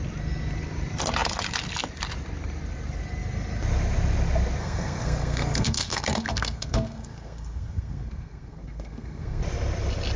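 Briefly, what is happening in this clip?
A car running slowly as its tyre rolls over objects on asphalt.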